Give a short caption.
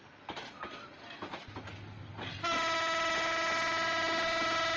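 Passenger train coaches rolling past close by, the wheels clacking rhythmically over the rail joints.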